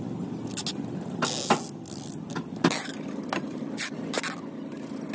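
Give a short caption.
A steady low mechanical hum with many sharp clicks and knocks scattered through it.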